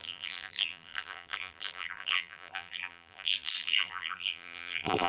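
Small birds chirping in the background, short irregular high chirps. Two sharp handling clicks near the end as the drill is picked up.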